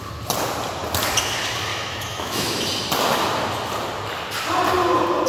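Badminton rally in an echoing indoor hall: rackets strike the shuttlecock in sharp smacks at irregular intervals, and a player shouts briefly about four and a half seconds in.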